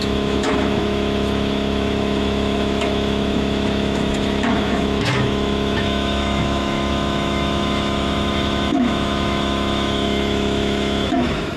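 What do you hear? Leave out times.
Scattered metal clicks and taps as the bung cap on the lid of a steel oil drum is worked open with pliers, over a steady machine hum.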